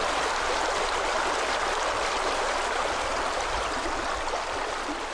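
Stream water rushing steadily over rocks, slowly fading out toward the end.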